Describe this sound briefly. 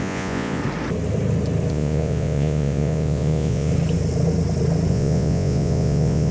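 Landing craft's diesel engine running with a steady drone, heard from on deck in strong wind.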